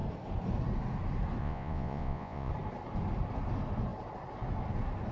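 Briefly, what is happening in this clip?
Steady road noise in a moving car's cabin: tyres, wind and engine running at highway speed.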